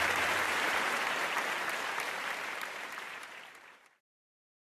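Audience applauding, the clapping fading away steadily before the sound cuts off to dead silence about four seconds in.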